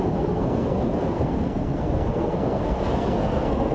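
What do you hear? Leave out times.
Steady rush of wind on the microphone of a camera mounted on a moving motorcycle, at road speed, with road noise mixed in.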